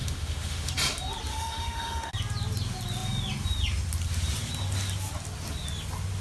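Chickens clucking and birds calling in short, gliding calls over a steady low rumble. The sound briefly cuts out about two seconds in.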